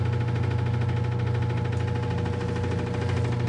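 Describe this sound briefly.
Steady mechanical hum of a running motor.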